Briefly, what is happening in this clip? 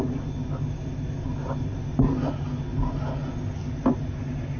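A dal ghotni (hand masher) knocking against the bottom and sides of a cooking pot as thick haleem is churned, mashing the cooked mutton into fine shreds.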